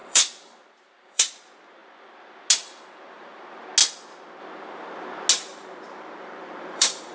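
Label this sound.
locomotive bell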